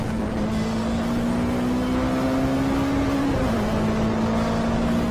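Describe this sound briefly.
Motorcycle engine accelerating hard at freeway speed.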